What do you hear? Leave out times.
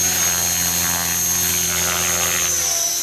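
Radio-controlled model helicopter in flight: a steady high whine over the drone of its rotor and drive.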